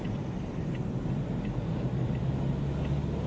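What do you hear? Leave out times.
Car driving, heard from inside the cabin.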